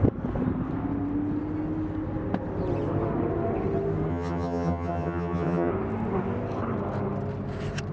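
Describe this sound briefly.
Ferrari sports cars' engines running at speed on a race track, several engine notes rising and falling in pitch as the cars accelerate and lift.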